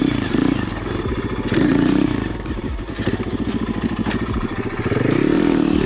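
Apollo RFZ 125cc dirt bike's single-cylinder engine revving up and falling back several times in short bursts of throttle, the pulls of wheelie attempts. There is scattered clattering from the bike throughout.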